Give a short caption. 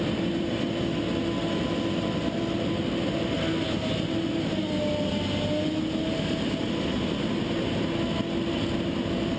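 Kobelco SK250 long-reach excavator's diesel engine and hydraulics running steadily, heard from inside the cab, with a whine that dips slightly in pitch a few times as the boom and bucket work.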